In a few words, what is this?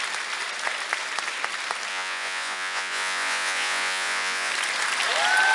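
applause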